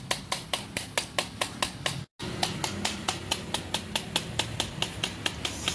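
Screwdriver handle tapping quickly and steadily on the plastic housing of a Nissan X-Trail T31 fuel pump module, about five sharp taps a second, with one brief gap about two seconds in. The tapping knocks caked dirt out of the pump's clogged filter so it can be cleaned.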